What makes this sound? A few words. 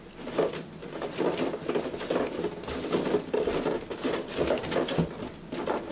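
plastic balls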